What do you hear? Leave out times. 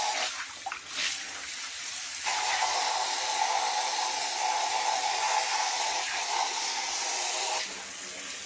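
Water spraying steadily from a hand-held hose nozzle onto plastic vacuum cleaner parts in a sink, splashing as they are rinsed.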